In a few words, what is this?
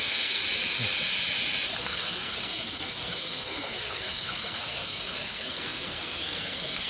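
insects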